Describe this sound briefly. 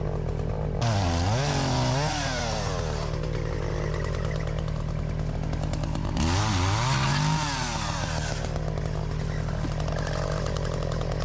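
Two-stroke chainsaw revving up and cutting through a piece of wood, speeding up and dropping back several times, over a steady low engine idle.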